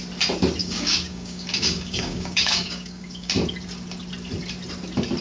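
Meccano construction-kit parts and bolts being handled and fitted together by hand: a handful of sharp clicks and light clatter of small hard pieces, over a steady low hum.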